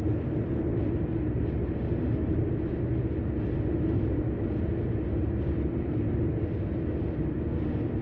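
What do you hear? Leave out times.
Steady road and engine noise of a car driving at highway speed, heard from inside the cabin: a continuous low rumble with a constant hum.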